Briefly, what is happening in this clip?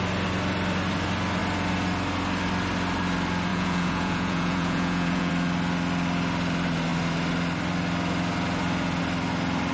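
New Holland tractor's diesel engine running steadily under load as it works through deep mud.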